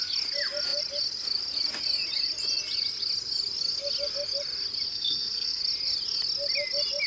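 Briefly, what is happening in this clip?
Crickets chirping in a steady, high, pulsing trill, with birds singing now and then.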